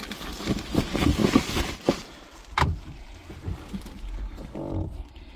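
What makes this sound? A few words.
plastic bag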